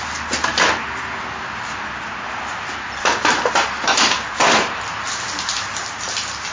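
Knocks and clanks of a heavy iron blacksmith's vise being set down and shifted on a wooden sawhorse. There are a couple of knocks about a second in, then a quick run of about half a dozen between three and five seconds in, the last one the loudest.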